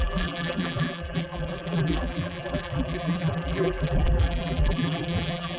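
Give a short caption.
Steady hum and low rumble on a small fishing boat at sea.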